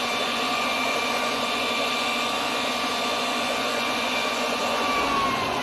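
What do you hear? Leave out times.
Electric citrus-juicer attachment on a food processor base running, its motor giving a steady whine. The pitch dips and recovers several times as a halved orange is pressed down onto the spinning reamer.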